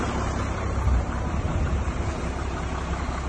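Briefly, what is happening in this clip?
Diesel tanker truck's engine running with a low, steady rumble.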